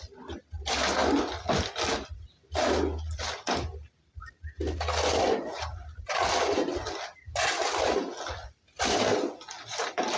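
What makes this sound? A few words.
shovel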